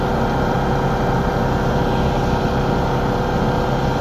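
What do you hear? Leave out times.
Vehicle engine running steadily, a constant drone.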